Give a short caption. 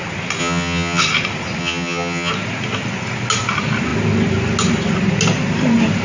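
Metal spoon clinking and scraping against a glass blender jar and stemmed glasses while scooping out thick smoothie.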